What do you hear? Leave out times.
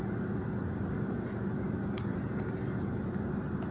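Steady low room hum.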